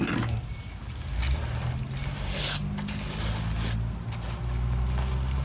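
A few short scrapes and squishes of a trowel and rubber float working wet VersaSpeed patching mortar out of a bucket and onto a concrete pillar base, over a steady low hum.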